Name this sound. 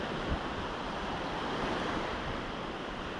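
ocean waves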